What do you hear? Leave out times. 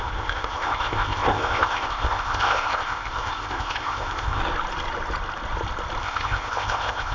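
River current rushing and gurgling past, with a few sharp clicks scattered through it.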